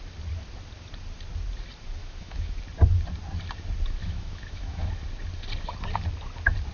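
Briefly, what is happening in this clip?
Kayak paddling heard from a camera at the waterline.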